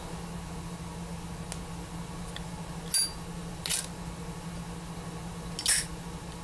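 Brushed chrome Zippo lighter handled in the hand: the lid flicks open with a ringing metallic clink about two and a half seconds in, a smaller click follows, and the lid snaps shut with a louder click about five and a half seconds in. A steady low hum runs underneath.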